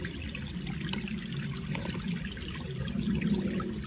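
Water trickling steadily, with a couple of faint clicks about one and two seconds in.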